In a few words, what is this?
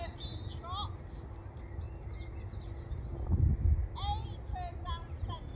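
bird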